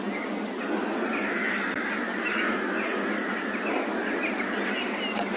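Small birds chirping and twittering faintly in the background. About five seconds in there is a single sharp click, followed almost at once by a brief high hiss.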